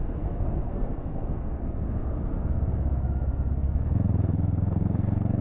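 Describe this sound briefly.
Kawasaki Versys 650 parallel-twin engine running under way on a back road, heard from on the bike. The engine note holds steady for much of the ride.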